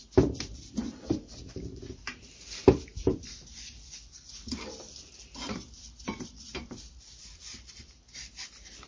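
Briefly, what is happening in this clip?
A bristle brush dabbing and stroking liquid onto a sandblasted metal seed planter wheel, with scattered clicks and knocks of the brush and wheel against metal. After a short break near the two-thirds mark, the blackened wheel rim is rubbed by hand in a steady rasping scrub, with one sharp knock in it.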